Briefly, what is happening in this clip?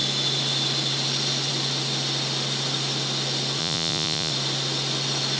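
Helicopter cabin noise in steady cruise flight: a constant low drone with a steady high whine over a broad rushing noise, unchanging throughout.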